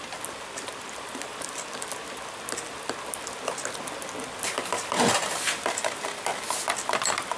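Tiny metal whisk stirring crepe batter in a small glass bowl: light clicks and scrapes of metal on glass, becoming quicker and louder about four and a half seconds in.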